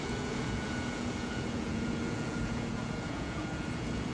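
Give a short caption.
Fire engine running steadily to power its water pump, feeding the hoses at a fire: a loud, even engine drone with several steady whining tones over it, easing slightly later on.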